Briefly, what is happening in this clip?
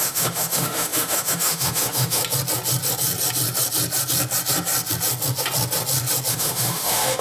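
A few faint knocks and clicks.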